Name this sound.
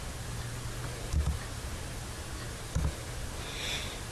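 computer clicks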